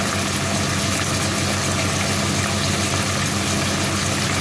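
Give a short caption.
Steady hiss of food cooking on the stove, with a low steady hum underneath and a few faint clicks.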